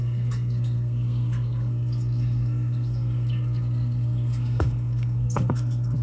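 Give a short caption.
Steady low electrical hum.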